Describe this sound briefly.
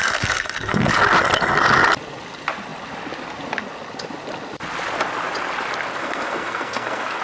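Water splashing and rushing, loud surges over a steadier churning noise.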